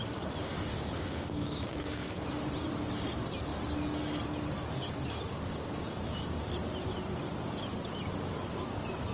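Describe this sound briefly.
A very high, fast-pulsing insect trill, steady with brief gaps, along with scattered short high bird chirps. Under it is a steady low background noise.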